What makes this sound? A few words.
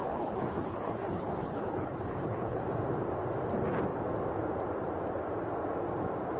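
jet engine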